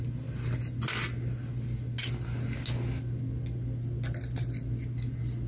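Jewelry pliers snipping and clicking on fine wire-wrapping wire: four sharp snips in the first three seconds, the first the loudest, then a few faint ticks. A low steady hum runs underneath.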